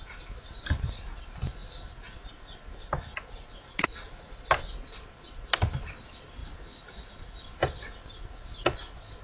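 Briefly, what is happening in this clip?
Scattered computer mouse and keyboard clicks as margin values are entered, about ten in all.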